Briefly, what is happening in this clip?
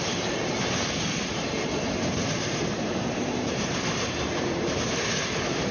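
CN double-stack intermodal freight train passing: a loud, steady running noise of steel wheels on rail, with irregular clicks as wheels cross rail joints.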